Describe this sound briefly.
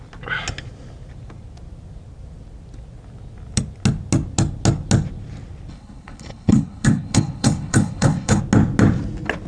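Hammer tapping the nail of a plastic coax cable clip into a stucco wall: a run of about six quick strikes, a short pause.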